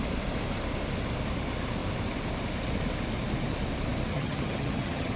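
Steady rush of rainwater flooding over a field and spilling away. A few faint, short, high chirps sound now and then over it.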